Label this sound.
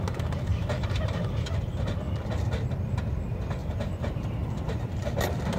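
pigeon wings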